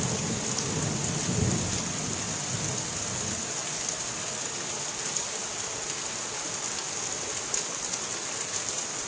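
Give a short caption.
Thunderstorm: steady rain hissing throughout.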